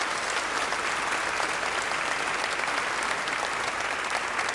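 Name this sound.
applause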